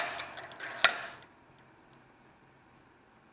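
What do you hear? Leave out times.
Metal hand tools being handled on a steel workbench.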